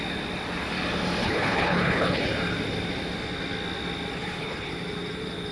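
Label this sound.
vehicle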